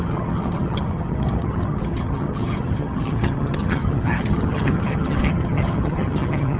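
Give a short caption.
A leashed dog and its walker moving over asphalt: scattered small clicks and taps of steps and claws over a steady low rumble of handling noise on the phone's microphone.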